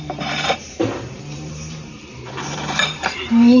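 Light scraping and rubbing with a tap about a second in and a sharp click about three seconds in: crockery being handled on a stone kitchen benchtop.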